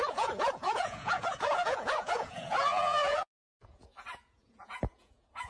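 A dog whining and yowling in quick, wavering cries that end in a longer held wail about three seconds in. The sound then cuts off abruptly, and a few scattered knocks follow, with one sharp thump near the end.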